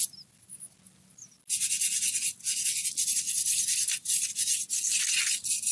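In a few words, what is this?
wire brush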